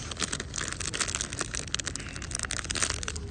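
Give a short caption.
Plastic or foil food packaging being crinkled and handled: a continuous crackle of many small clicks, over a steady low rumble.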